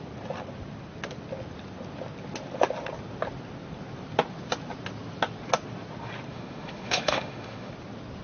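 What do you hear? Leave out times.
A blade cutting and peeling bark from a standing tree trunk: irregular sharp clicks and snaps.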